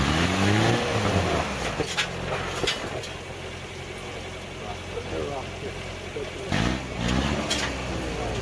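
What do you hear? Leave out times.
Lifted Toyota 4Runner's engine idling and revving in repeated rising bursts as it climbs a steep rock ledge.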